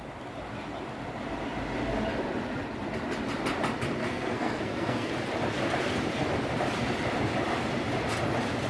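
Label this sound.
freight train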